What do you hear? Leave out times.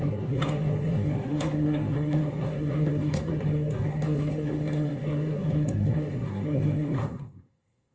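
Front-loading washing machine tumbling a wet load in the main wash.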